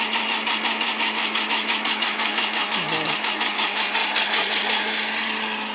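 Countertop electric blender running steadily, its motor whirring as it mixes a thin liquid chocolate cake batter of milk, oil, sugar and cocoa. It gets a little quieter near the end.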